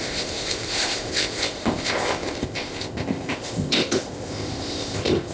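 Plastic packaging crinkling and rustling while hard plastic vacuum cleaner parts are handled and unwrapped, with irregular sharp clicks and knocks, the clearest about one and a half and three and a half seconds in.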